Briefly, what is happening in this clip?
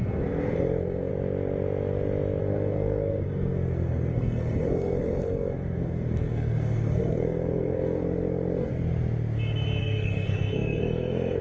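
Motorcycle engine running under way, its note rising and falling with several brief breaks as the rider shifts gears.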